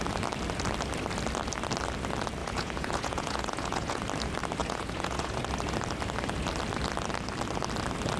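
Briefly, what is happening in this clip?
Rain hitting an umbrella held just over the camera: a dense, steady spatter of drops close to the microphone.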